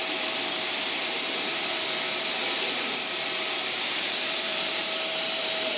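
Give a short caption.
Canister vacuum cleaner running steadily: an even rush of air with a constant motor whine.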